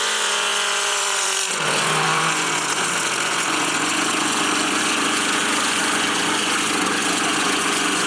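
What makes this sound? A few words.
tractor engine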